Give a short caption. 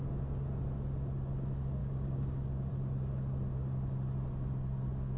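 Road train's diesel engine droning steadily at highway cruising speed, with tyre and road noise, heard from inside the cab.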